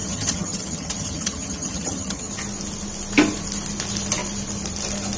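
Sabudana vadas frying in a little refined oil in an appe pan: a steady soft sizzle with scattered small pops and crackles, one sharper pop about three and a half seconds in.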